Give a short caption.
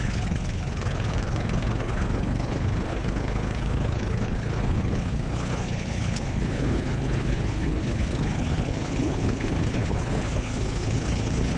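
Racing kart engine running hard at speed on track, heard onboard, its note rising and falling with throttle through the corners.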